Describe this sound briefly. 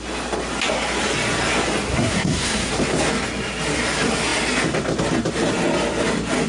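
A line being drawn on ceiling drywall along a clamped board straight edge: a faint, steady scratching of the marking tool on the board's paper face, with a few light knocks.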